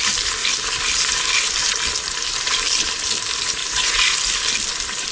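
Chopped onions and a red paste frying in hot oil in a pan while being stirred: a steady crackling sizzle.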